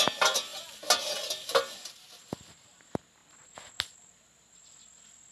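Hand dish-washing: a scrubber rubbing and scraping a plastic plate, with clatter and clinks of plates and utensils, busiest in the first half, then a few separate sharp clinks. A steady high insect drone, like crickets, runs underneath.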